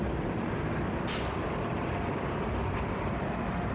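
City street traffic running steadily, with a short sharp hiss a little over a second in.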